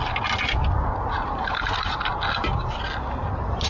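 Ice and drink cans clinking and scraping as drinks are dug out of a beverage cart's ice bin, a few sharp clicks spread through.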